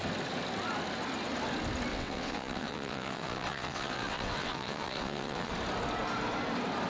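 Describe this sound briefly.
Busy outdoor crowd ambience: many voices talking at once over a steady background rumble.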